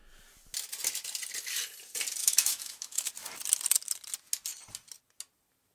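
Steel tape measure being pulled out and handled against metal parts: a dense run of small clicks and rattles, starting just under a second in and lasting about four seconds.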